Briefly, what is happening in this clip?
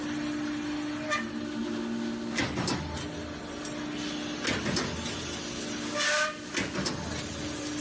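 CNC punching machine for ladder rails running.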